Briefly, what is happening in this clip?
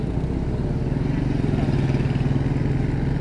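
Motorcycle engine on the move, rising in pitch as it accelerates.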